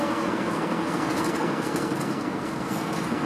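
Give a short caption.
Dennis Dart single-deck bus engine running, heard from inside the passenger saloon while the bus is moving, with a thin whine above the engine note.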